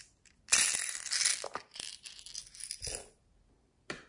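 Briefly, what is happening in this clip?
Hands handling small plastic slime tubs and toys and adding beads and sprinkles to slime in a glass bowl: scattered short clicks and rustles.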